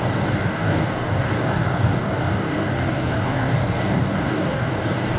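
CNC lathe running with its spindle turning a workpiece in the chuck: a steady, even machine hum.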